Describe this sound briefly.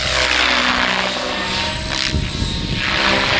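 Radio-controlled helicopter flying slow 3D aerobatics: a continuous whir of the main rotor blades, with a whine that glides up and down in pitch as the helicopter moves and changes attitude.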